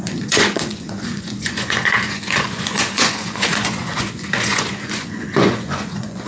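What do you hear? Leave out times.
The lid and packaging of an instant cup-noodles cup being peeled open by hand: crinkling, with a run of sharp crackles.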